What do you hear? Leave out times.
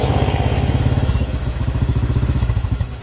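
Motorcycle engine running with a rapid, even beat.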